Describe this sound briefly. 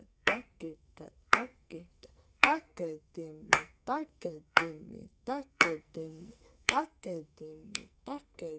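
Konnakol: a woman's voice reciting the Karnatic drum-syllable phrase takadimi in a quick, even rhythm.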